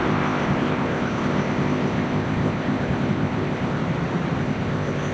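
Electric axial fans of a forced-air produce precooler running steadily at speed, a loud, even rush of air being sucked through the tarp-covered bins. A faint, steady high tone sits above the rush.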